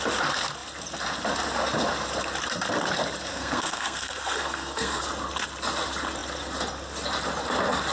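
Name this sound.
pouring water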